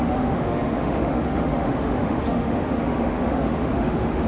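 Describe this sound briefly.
Steady rush of airflow and engine noise inside an Airbus A340's passenger cabin in flight.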